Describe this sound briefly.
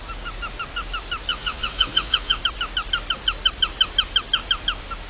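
Eurasian sparrowhawk calling.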